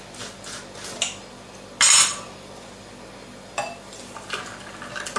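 Light clicks and knocks of a small plastic mixer-grinder jar being opened, with one louder clatter about two seconds in as the lid is set down on a saucer. Near the end comes the faint sound of milk being poured into a glass.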